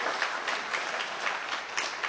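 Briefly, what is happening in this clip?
Audience applauding: many people clapping together.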